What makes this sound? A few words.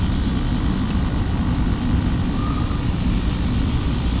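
insects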